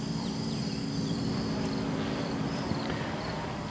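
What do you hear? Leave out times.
Insects chirping over a steady low hum.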